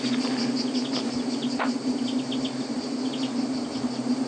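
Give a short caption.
Steady insect buzz outdoors, with scattered light clicks and crunches of footsteps on dry dirt and pine needles.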